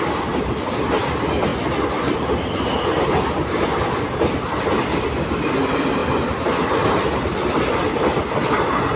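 Container freight train's wagons rolling past close by: a steady rumble of steel wheels on rail, with clicks over the rail joints and a few brief high squeals from the wheels. The sound eases slightly near the end.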